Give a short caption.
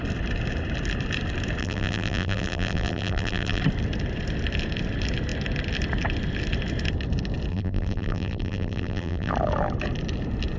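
Steady low rushing of water and current heard through an underwater camera while diving.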